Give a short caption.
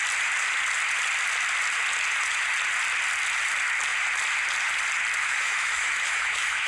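Audience applauding: steady, dense clapping that starts suddenly.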